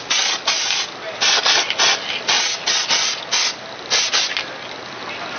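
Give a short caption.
Aerosol spray-paint can spraying in many short hissing bursts.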